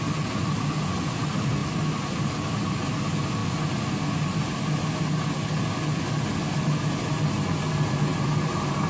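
Textile warping machine running, winding cotton warp yarns onto its beam: a loud, steady mechanical drone with a low hum and a fainter higher whine over a constant hiss.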